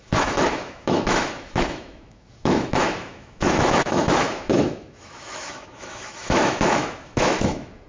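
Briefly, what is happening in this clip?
A Sunshine-brand 100-shot firecracker string (100 wala ladi) going off.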